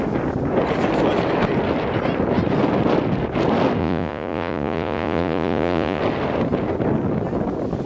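Gusty sea wind buffeting the camera's microphone: a loud, steady rush of wind noise.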